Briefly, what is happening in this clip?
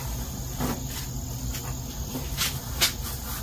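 Steady high-pitched chirring of insects, with a few light clicks and knocks of handling.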